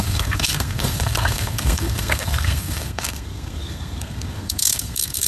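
Hot ashes and embers crackling around a clay pot, with many sharp ticks that thin out after about three seconds. A few louder clicks come near the middle, over a low rumble.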